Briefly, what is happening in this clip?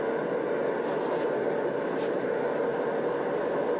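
Air/propane torch burning steadily into a Kaowool-lined brick furnace, a constant rushing flame noise as it heats a crucible of scrap silver toward melting.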